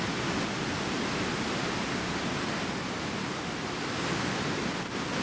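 Steady outdoor rushing noise with no tones or distinct events.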